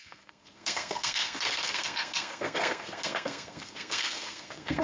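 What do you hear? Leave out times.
A dog nosing the lid of a plastic swing-lid bin and handling a crumpled plastic wrapper: irregular clattering and crinkling, with quieter gaps in between.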